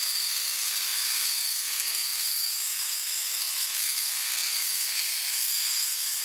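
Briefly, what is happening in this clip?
Handheld electric angle grinder cutting into steel: a high motor whine over a rough grinding rasp from the disc biting the metal.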